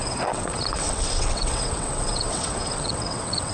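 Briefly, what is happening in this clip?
Insects chirping faintly: a steady high trill.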